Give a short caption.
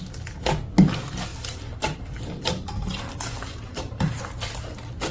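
Clear slime being mixed and pressed by hand, making irregular sticky clicks and pops, with a few louder snaps.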